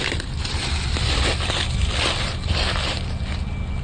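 Dry fallen leaves crunching and a deco-mesh wreath on a wire stand rustling as it is handled and stood back upright, in a run of short crackling bursts.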